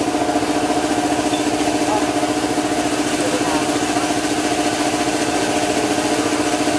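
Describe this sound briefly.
A motor running steadily at one even pitch, a constant mechanical hum.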